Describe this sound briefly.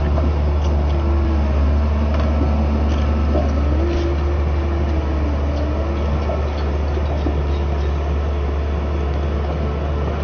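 Doosan DX530LC-5 crawler excavator's diesel engine running steadily under load as the machine travels forward on its tracks, on a test run after a field repair.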